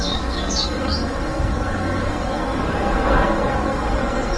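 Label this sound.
bird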